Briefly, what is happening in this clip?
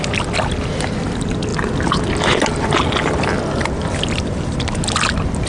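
Hands digging and squelching in wet mud among plant stems, with small wet splashes and rustling crackles at an uneven pace.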